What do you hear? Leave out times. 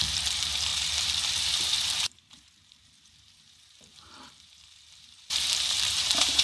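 Meatballs, diced bacon and zucchini sizzling in oil in a non-stick frying pan, with a utensil stirring and clicking against the pan now and then.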